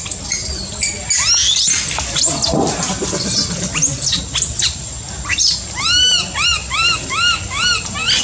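Young macaque screaming in distress: a run of high-pitched squeals, each rising and falling. Near the end comes a quick, regular string of about two or three squeals a second.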